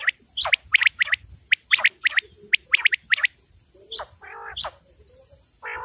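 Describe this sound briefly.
Quail (batair) calling: a rapid run of short, sharp whistled notes, each dropping quickly in pitch, often in quick pairs and threes.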